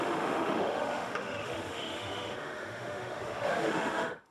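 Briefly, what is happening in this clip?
Charcoal rattling out of a bag into a steel smoker firebox.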